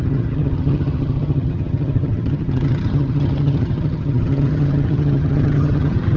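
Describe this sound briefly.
Quad bike (ATV) engine running steadily while riding along a trail.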